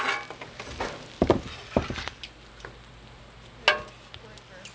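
Bacon sizzling on a steel flat-top gas griddle while metal spatulas scrape across the plate, with several sharp clicks of the spatulas knocking on the steel, the loudest near the end.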